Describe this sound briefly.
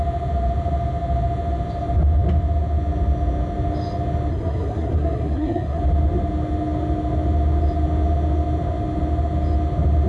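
A locomotive running light along the track: a steady low rumble from the wheels and running gear that swells and eases.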